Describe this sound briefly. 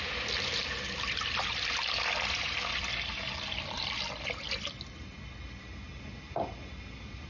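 Eel pieces sizzling as they stir-fry in perilla oil in a stainless steel pot, with scattered clicks and scrapes of a spatula against the pot.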